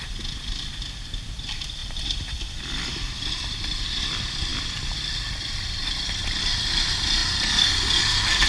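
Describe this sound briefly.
Off-road vehicle engine running at low throttle.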